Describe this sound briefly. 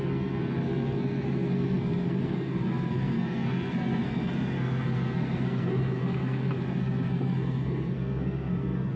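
Kobelco SK50P mini excavator's diesel engine running steadily as the machine works soil.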